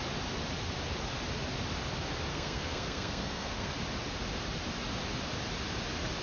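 Steady rushing of a nearby waterfall, an even hiss with no breaks. Two brief low thumps come a little before the end.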